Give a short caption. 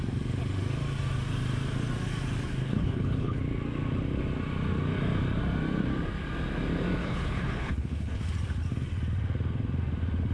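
Motorcycle engine running steadily under way.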